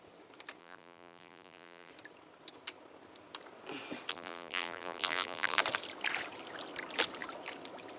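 Hands unhooking a freshly caught fish and working the fishing line: scattered small clicks and ticks, with a stretch of rustling and scraping about three and a half to six and a half seconds in, over a steady background hiss.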